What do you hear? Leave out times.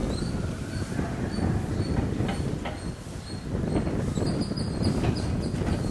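Small birds chirping over and over in short high notes.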